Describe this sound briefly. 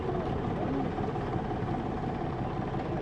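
Indistinct voices over a steadily running vehicle engine, with the sound changing abruptly several times as the footage is cut.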